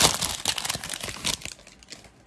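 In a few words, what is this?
foil wrapper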